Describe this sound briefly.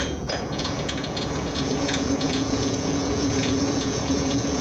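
SIEG SC4 bench lathe running at low speed, around 100 rpm, single-point cutting an M10 x 1.5 thread in steel.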